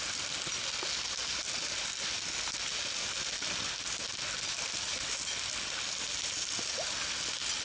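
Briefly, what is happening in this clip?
Wood fire crackling under a hot stone slab as shrimp sizzle on it, a steady hiss with scattered sharp pops.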